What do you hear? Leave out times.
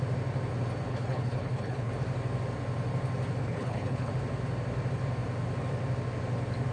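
Steady low hum of kitchen machinery, with faint thin whines above it and no change in level.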